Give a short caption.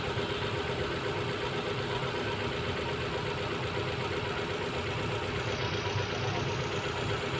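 Hyundai Santro Xing petrol engine, fitted with an aftermarket CNG sequential injection kit, idling steadily, heard close under the open bonnet.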